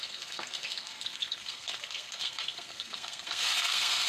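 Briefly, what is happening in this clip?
Diced pork frying in a metal wok, sizzling lightly with frequent sharp pops of spattering fat.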